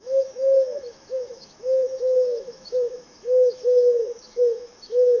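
A dove cooing in repeated phrases of three low coos, two longer notes then a shorter one, about every second and a half.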